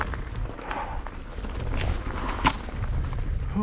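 Mountain bike rolling down a loose, stony singletrack: the tyres crunch over gravel and rocks, and the bike gives off irregular clicks and knocks as it rattles over the stones, over a steady low rumble. The sharpest knock comes just under three seconds in.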